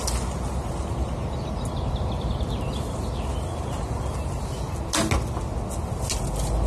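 A traditional bow shot with a thumb release: a single sharp crack of the bowstring about five seconds in, followed a fifth of a second later by a second, quieter crack. A low rumble swells near the end.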